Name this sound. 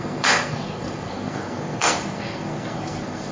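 hand clap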